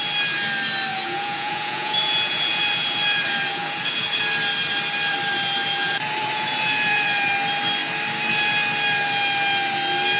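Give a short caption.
Dongcheng electric plunge router cutting into a solid wood block: a steady high motor whine over the rasp of the bit in the wood, its pitch sagging slightly now and then as the bit takes load.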